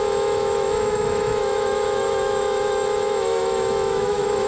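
FPV racing drone's electric motors and propellers whining at a steady pitch that wavers slightly, heard loud and close from the onboard camera.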